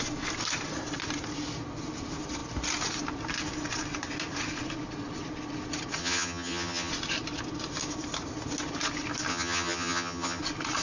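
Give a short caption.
Thin 50 g origami paper crackling and rustling as hands fold and collapse a pre-creased sheet.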